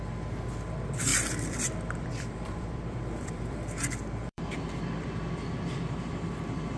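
Steady low hum of the shop, with a brief papery scrape about a second in as abrasive cloth strips are slid across a cardboard-covered bench. A small click comes near four seconds, and the sound drops out for an instant halfway through.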